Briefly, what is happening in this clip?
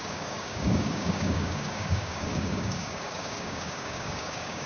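Heavy rain pouring steadily.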